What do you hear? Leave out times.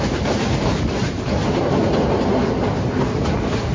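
Passenger train running along the track, heard at an open carriage window.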